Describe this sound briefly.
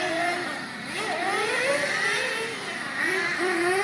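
Losi 8IGHT-T 2.0 nitro truggy's small two-stroke glow engine revving up and down under throttle, its pitch constantly rising and falling. The tune is judged too rich on the bottom and too lean on top.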